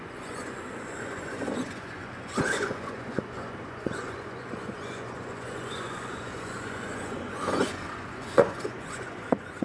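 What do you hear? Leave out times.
Radio-controlled monster truck crashing and tumbling on a dirt track: scattered sharp knocks and thuds over a steady hiss.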